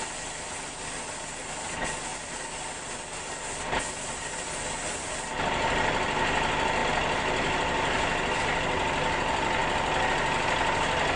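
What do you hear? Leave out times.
Compressed-air paint spray gun hissing steadily as black paint is sprayed.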